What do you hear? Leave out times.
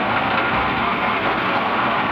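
Tractor's diesel engine running steadily as the tractor drives along, heard from the trolley it is towing.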